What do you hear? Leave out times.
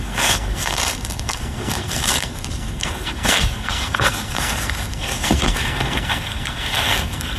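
Poodle chewing and tearing a paper tissue: faint, scattered crunching and tearing, with a few louder snaps.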